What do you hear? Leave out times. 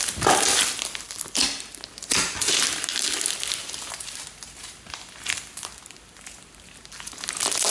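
Hands kneading, pressing and folding a big lump of glossy slime packed with foam beads, giving dense, irregular crackles, pops and squishes.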